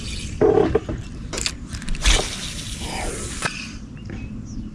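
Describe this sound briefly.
Scattered knocks, clicks and scrapes of a spinning rod and reel being handled.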